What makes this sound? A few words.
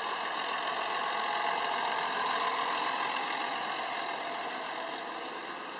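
tractor engine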